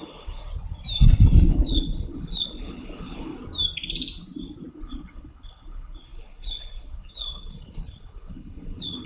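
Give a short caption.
Chestnut-cheeked starling nestling begging at the nest hole.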